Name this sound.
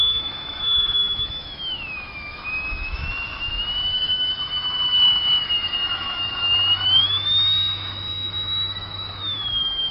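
RC airplane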